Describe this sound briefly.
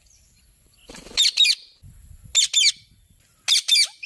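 Indian ringneck parakeets giving loud, shrill screeching calls, each a quick string of short notes.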